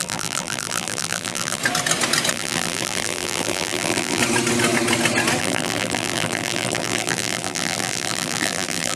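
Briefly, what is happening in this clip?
Cars driving slowly past at low speed, their engines running with a continuous low rumble. Among them is an old-style hot rod coupe with an exposed engine. People talk in the background.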